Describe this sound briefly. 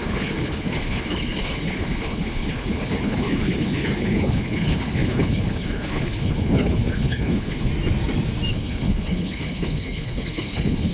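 Container flat wagons of a Class 66-hauled intermodal freight train rolling past: a continuous rumble and clatter of wheels on the rails. Thin wheel squeals come and go.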